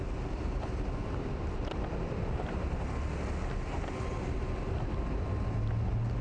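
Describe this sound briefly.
City street traffic ambience: a steady low rumble of vehicles.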